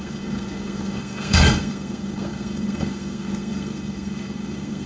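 A single short clack of kitchenware being handled about one and a half seconds in, over a faint steady low hum.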